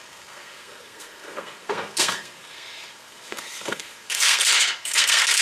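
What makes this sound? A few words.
aluminium foil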